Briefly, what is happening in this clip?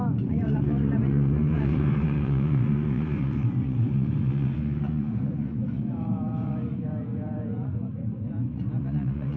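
Racing motorbike engines revving and passing, their pitch rising and falling several times, over the talk and shouts of a crowd of spectators.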